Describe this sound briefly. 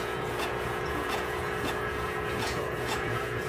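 Steady mechanical hum of an aquarium air pump.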